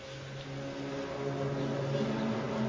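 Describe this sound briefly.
Unexplained low drone heard outdoors.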